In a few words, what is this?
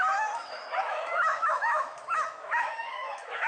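dog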